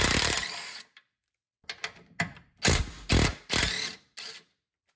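Ratchet turning a 13 mm socket to back off a transmission mount nut, with rapid clicking in two short runs about half a second in and again about two and a half seconds in, and a few single clicks between.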